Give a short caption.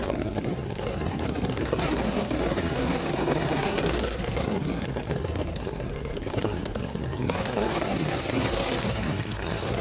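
Freefall wind rushing over a skydiver's head-mounted camera microphone.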